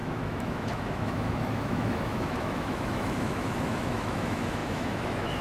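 Steady road-traffic noise from a gridlocked street: buses and cars idling and creeping along in a jam, with a low engine hum underneath. A thin high tone comes in near the end.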